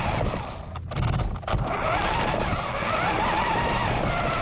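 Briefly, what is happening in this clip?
RC car heard from a camera mounted on it while driving: its motor whine rises and falls in pitch with the throttle, over a steady rumble and scattered knocks of the chassis bouncing across rough ground.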